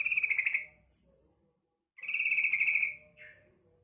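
Female yellow-vented bulbul (trucukan) giving its call to attract a male: two rapid trilled calls about a second long each, roughly two seconds apart, the second followed by a short note.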